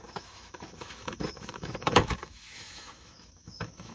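Plastic door-sill step trim of a Toyota RAV4 being pulled up by hand: a run of clicks and knocks as the trim comes loose, the loudest a little over one and a half seconds in.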